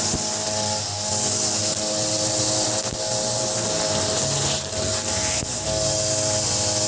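Ogawa 26cc brush cutter engine running at steady high speed, its 2.2 mm round nylon trimmer line whipping through weeds between concrete paving slabs, with four sharp ticks where the spinning line strikes the concrete.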